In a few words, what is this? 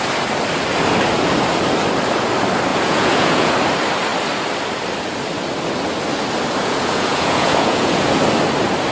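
ocean waves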